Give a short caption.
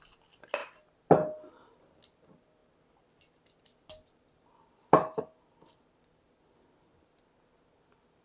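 Kitchen handling sounds: scattered sharp clinks and knocks of a glass jar and a spoon against a glass mixing bowl, with softer scraping as sugar-cookie dough is stirred.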